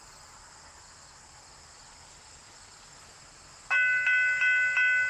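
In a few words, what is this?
train horn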